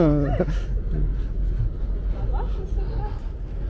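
A voice speaks briefly at the start, then a steady low rumble carries on under faint voices of the people walking.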